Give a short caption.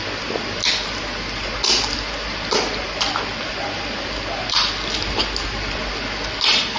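Close-up mouth sounds of eating fufu and egusi soup by hand.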